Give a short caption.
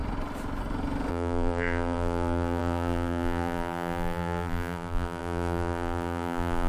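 Bajaj Pulsar RS200's single-cylinder engine running under way.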